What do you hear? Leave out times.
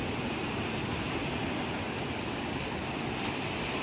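Sea surf breaking and washing up a sandy beach: a steady, continuous rush of waves that swells and eases gently.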